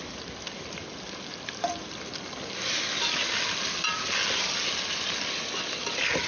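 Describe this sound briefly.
Raw pork pieces frying in hot oil in a steel pot.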